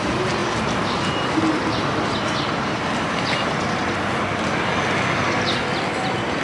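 Steady outdoor city background noise with small birds chirping now and then and a pigeon cooing low. There is a sharp click just after the start.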